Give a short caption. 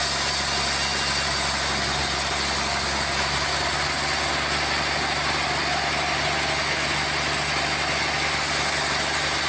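Large band sawmill running steadily while it saws lengthwise through a big trembesi (rain tree) log. It makes a continuous machine hum, and a high hiss comes and goes a few times.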